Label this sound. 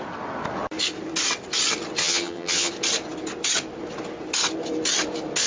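spray paint can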